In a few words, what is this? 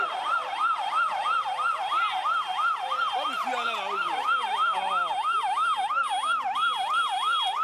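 siren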